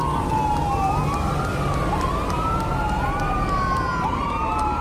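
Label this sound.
siren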